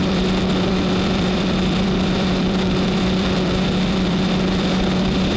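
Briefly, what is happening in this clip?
Kawasaki Ninja 1000's inline-four engine running at a steady cruising speed: one constant drone that neither rises nor falls, over a steady rush of wind and road noise.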